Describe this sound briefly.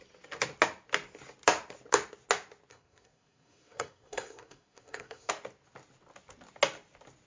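Plastic laptop screen bezel being pressed onto the display lid.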